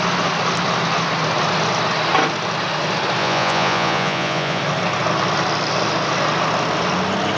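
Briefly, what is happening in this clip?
Super stock pulling tractor engine running steadily at idle: a loud, even noise with a low drone beneath it.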